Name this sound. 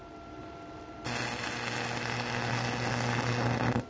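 welding arc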